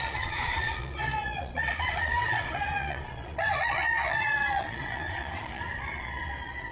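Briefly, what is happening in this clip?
Several roosters crowing one after another, with calls overlapping and some louder than others.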